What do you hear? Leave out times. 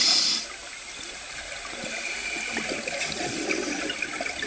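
Underwater scuba breathing through a regulator: a hiss on each inhale and a rumbling gurgle of exhaled bubbles.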